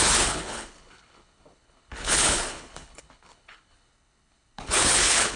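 A shower curtain pulled along its rod three times, each pull a quick swish a little under a second long, about two and a half seconds apart, with faint small clicks trailing after each.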